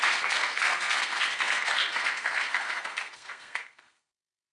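Audience applauding, the clapping thinning out and stopping about four seconds in.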